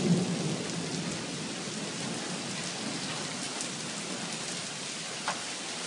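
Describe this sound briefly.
Monsoon thunderstorm: steady rain falling.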